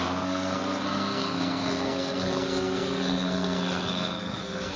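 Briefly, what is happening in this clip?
A large radio-controlled aerobatic model aeroplane's motor and propeller running at power.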